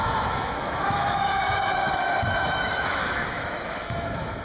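Basketball being dribbled on a hardwood gym floor, a few sharp bounces among players' running footsteps, in a large echoing gym.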